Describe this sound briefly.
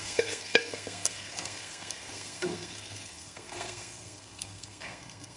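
Black spatula stirring squid in a wet masala gravy in a pan, with irregular scrapes and knocks against the pan over a light sizzle of the cooking gravy.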